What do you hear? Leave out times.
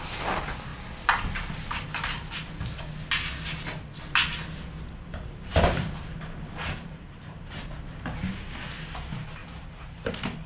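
Kittens' paws and claws scratching and pattering on flattened cardboard as they play, a run of faint, irregular scratches and taps over a low steady hum.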